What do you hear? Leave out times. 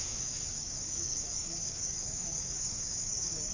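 Crickets trilling steadily in a high continuous chorus, with a few faint short clicks.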